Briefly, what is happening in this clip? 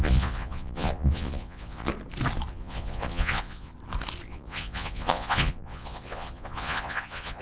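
Soft pink slime squished, stretched and pressed by hand, giving wet sticky squelches and many sharp pops and clicks, as borax activator is worked in to firm up slime that had gone too soft.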